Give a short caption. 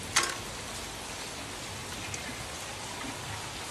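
A few sharp clicks and taps of a mud crab and a split-bamboo tong against a tiled floor, over a steady rain-like hiss.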